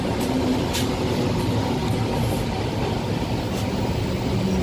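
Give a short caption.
Steady running rumble inside the carriage of an ET2M electric multiple-unit train moving at low speed along a station platform, with a faint motor hum and a few light clicks.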